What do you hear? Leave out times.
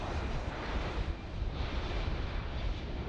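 Boeing 727's three Pratt & Whitney JT8D turbofans on landing approach: a loud jet rumble with a thin high whine that holds steady.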